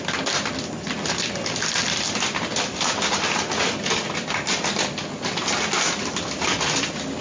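Plastic packaging crinkling and rustling, with many irregular small clicks, as a packet of plastic grille stripe inserts is handled and opened. A sharper click comes a little after five and a half seconds in.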